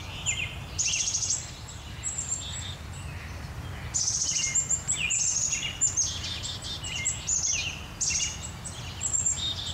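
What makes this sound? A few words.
songbirds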